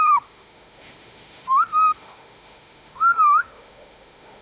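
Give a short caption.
An African grey parrot whistling.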